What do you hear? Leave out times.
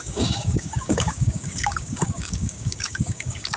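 Wet trammel net being hauled in over the side of a small boat: water dripping and splashing off the mesh.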